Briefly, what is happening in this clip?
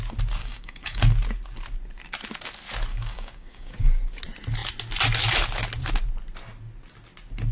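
Packs from a 2022-23 Upper Deck Series Two hockey card box being torn open by hand, their wrappers crinkling as the cards are pulled out. A run of irregular rips and rustles.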